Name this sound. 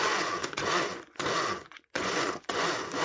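blender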